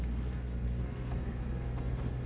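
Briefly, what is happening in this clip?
Toyota truck's engine droning steadily, heard from inside the cab as it drives slowly over a stony riverbed.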